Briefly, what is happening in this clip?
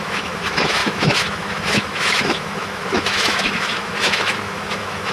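A buzzing insect, with scattered soft ticks and taps at irregular intervals.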